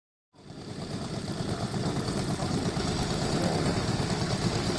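Saito FG-84R3 three-cylinder four-stroke radial petrol engine in a one-third-scale Piper J-3 Cub model running steadily, fading in just under half a second in.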